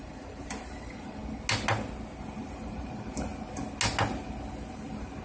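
Clicks of buttons pressed on a solar inverter's front panel as its display steps through its screens. There is a faint tick about half a second in, then two sharp double clicks, press and release, about two seconds apart.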